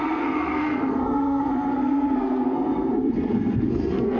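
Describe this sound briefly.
African elephants trumpeting in long, wavering calls that rise and fall in pitch, from a herd agitated by wild dogs and chasing them.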